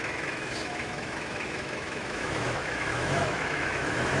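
Mitsubishi Delica Space Gear's diesel engine idling just after starting, getting a little louder about halfway through.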